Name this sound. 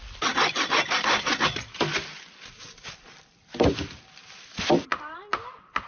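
hand saw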